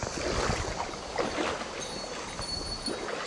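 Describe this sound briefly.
Irregular splashing and sloshing of shallow river water as a hooked rainbow trout thrashes near the surface while it is brought to the landing net.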